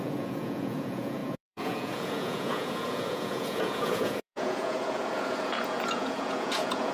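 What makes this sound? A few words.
workshop noise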